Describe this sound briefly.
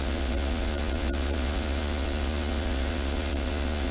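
Steady hum with several constant tones over a soft hiss: the background noise of a silent lecture hall, in which the hum of the building's mechanical installations can be heard.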